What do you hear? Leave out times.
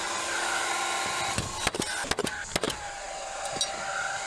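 Cordless framing nailer firing nails into plywood roof decking.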